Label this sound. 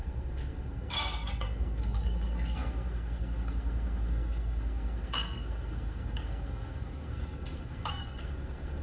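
spoon and bowl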